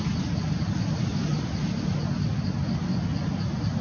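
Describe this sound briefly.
Steady low rumble of a motor vehicle's engine running.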